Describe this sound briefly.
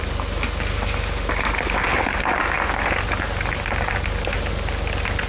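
Footsteps scrambling over a pile of loose stones, the rocks crunching and clattering in two spells of dense crackling, with a pause between them. An old optical film soundtrack's steady hum and hiss lies under it.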